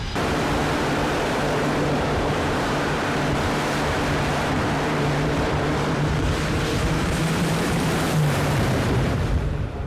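Twin turboprop engines of a Grumman E-2 Hawkeye running at high power: a loud, steady drone with a low propeller hum. The hum rises briefly in pitch about eight seconds in, and the sound falls off just before the end.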